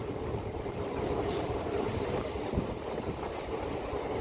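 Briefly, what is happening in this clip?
MEMU electric passenger train running at speed, heard from its open doorway: a steady rumble of wheels on rails with rail-joint clatter and rushing air.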